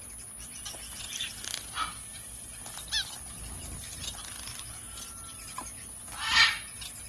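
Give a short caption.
A mixed flock of aviary finches and small parakeets calling: scattered short chirps and nasal calls.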